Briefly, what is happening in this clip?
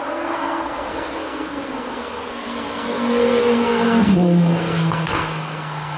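Lamborghini Huracán Performante Spyder's V10 engine running.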